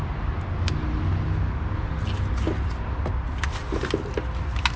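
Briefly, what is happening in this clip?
Hands working an engine wiring harness.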